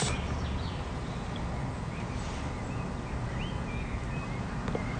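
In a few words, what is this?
lighter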